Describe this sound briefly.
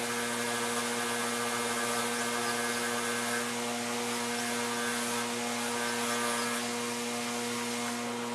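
Bench grinder fitted with a buffing wheel, running with a steady motor hum. Over the hum is a scratchy rush that swells and fades several times as metal work is held against the wheel.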